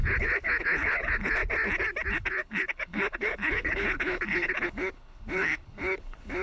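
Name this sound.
duck quacking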